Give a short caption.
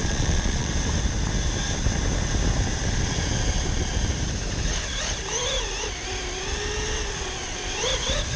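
Radio-controlled car's electric motor whining, its pitch rising and falling with the throttle, over a heavy rush of tyre and wind noise at the car-mounted camera.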